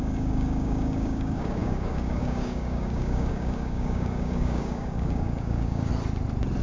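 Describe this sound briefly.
Royal Enfield Classic 350's single-cylinder engine running steadily under way.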